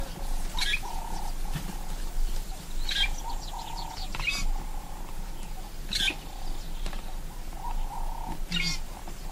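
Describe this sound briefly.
Wild birds chirping: many short, sharp chirps scattered throughout, sometimes several close together, with a softer, lower call coming and going.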